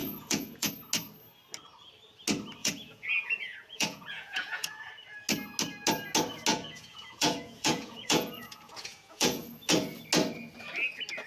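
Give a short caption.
Sharp metal clicks and clinks of a spanner tightening the check nut on a tractor's power-steering cylinder gland. They come irregularly, sometimes in quick runs of three or four.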